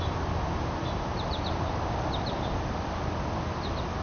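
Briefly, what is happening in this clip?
Small birds chirping in short, scattered bursts over a steady background rumble.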